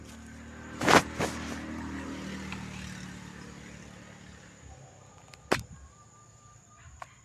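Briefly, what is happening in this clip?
A motor vehicle passing by.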